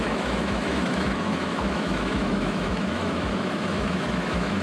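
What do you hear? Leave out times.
Electric food processor motor running continuously, steady and loud, as it blends a thick cream-cheese filling.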